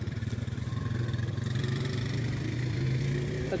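A motor engine running as a steady low drone that swells and rises slightly in pitch in the middle, then eases off.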